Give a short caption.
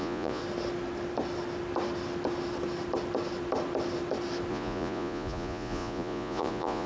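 Stylus tapping and scratching on a tablet while words are handwritten.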